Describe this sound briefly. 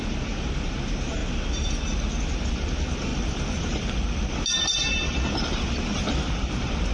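Hong Kong light rail vehicles rolling slowly over depot trackwork: a steady low rumble of wheels on rail.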